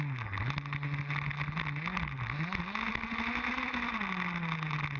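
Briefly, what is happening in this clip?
HPI Baja 1/5-scale RC buggy's small gasoline engine, heard from a camera mounted on the car.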